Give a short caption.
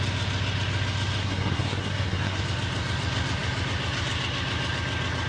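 Several diesel freight locomotives passing close by at the head of a long train of hopper wagons, their engines running with a steady low throb.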